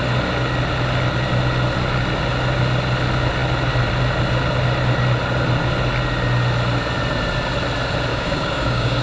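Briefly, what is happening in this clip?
Bell 430 helicopter's twin turbine engines and rotor running steadily: a constant low drone under a broad turbine whine.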